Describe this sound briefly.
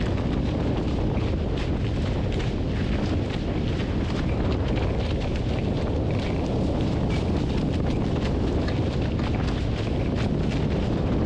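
Heavy wind buffeting the microphone on a Hobie Fox sailing catamaran under way: a loud, steady low rumble with hiss, unbroken throughout.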